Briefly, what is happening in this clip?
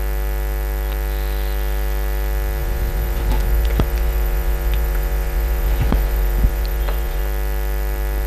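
Steady electrical mains hum with many overtones.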